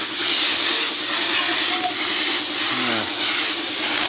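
Gravity-feed air spray gun hissing steadily as it sprays clear coat, cutting off suddenly near the end.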